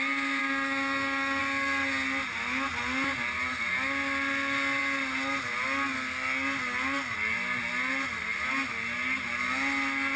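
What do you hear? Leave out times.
Arctic Cat ProClimb snowmobile engine working hard in deep powder.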